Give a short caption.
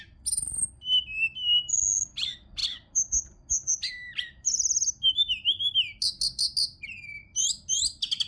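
Hill blue flycatcher (Cyornis whitei) singing without a break: a long run of varied high phrases mixing whistled notes that rise and fall, quick trills and rapid stuttering runs.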